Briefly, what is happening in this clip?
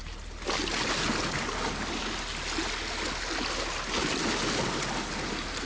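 Small sea waves washing and splashing against breakwater rocks, with wind on the microphone and a steady low rumble underneath.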